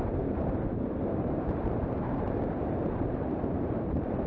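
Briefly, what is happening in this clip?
Steady wind rushing and buffeting over the camera's microphone at speed on a fast downhill descent, with road rumble beneath and no engine note.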